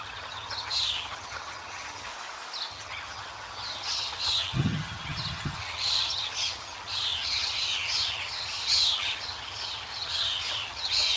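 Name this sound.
birds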